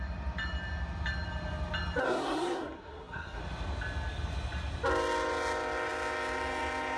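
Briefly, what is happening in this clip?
Union Pacific diesel locomotives' air horn sounding for a grade crossing.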